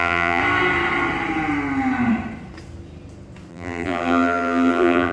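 Cattle mooing twice: a long call that drops in pitch at its end, then a shorter call about three and a half seconds in that rises and falls.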